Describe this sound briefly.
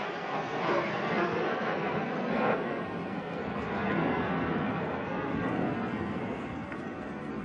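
Military jet fighters flying overhead: a steady wash of jet engine noise, mixed with wind on the microphone.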